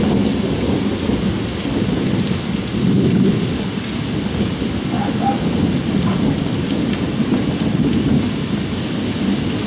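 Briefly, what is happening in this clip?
Heavy rain falling steadily through a thunderstorm.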